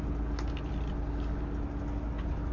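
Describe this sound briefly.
Steady drone of a fishing boat's engine and hydraulic longline hauler while the longline is hauled in: a low rumble with a steady hum, and scattered light clicks and knocks from the gear coming aboard.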